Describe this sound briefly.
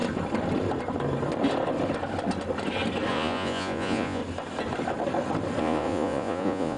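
Class 50 steam locomotive moving slowly, a steady mix of working noise and rattling from the running gear and train.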